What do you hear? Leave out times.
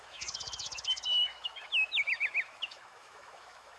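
Small songbirds singing.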